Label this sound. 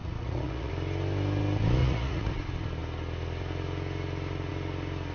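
engine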